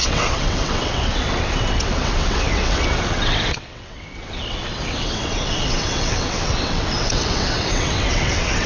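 Steady outdoor background noise with small clicks and rustles of dry shavings and twigs being handled at a tiny fire being lit. A single sharp click comes about three and a half seconds in.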